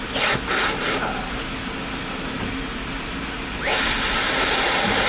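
A person breathing out: a soft hiss lasting about two seconds, starting about three and a half seconds in, after a few faint clicks near the start.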